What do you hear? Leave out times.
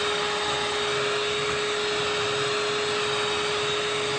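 Electric hand mixer running steadily at one speed, its beaters whirring through cake batter.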